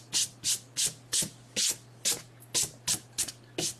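About ten quick rubbing strokes, two to three a second, each a short swish with quiet gaps between.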